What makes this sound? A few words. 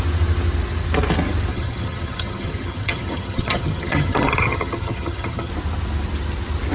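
snap hook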